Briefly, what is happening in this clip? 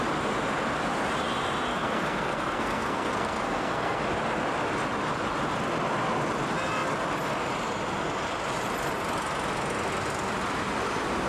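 Steady jet-engine noise of an airliner climbing out at takeoff power.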